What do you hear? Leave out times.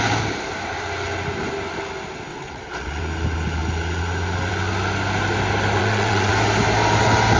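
Heavy diesel machinery engine running under load.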